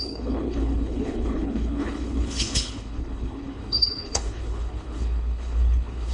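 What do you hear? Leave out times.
Low steady rumble with scattered small clicks and taps of steel tweezers working on an iPhone's frame and connectors.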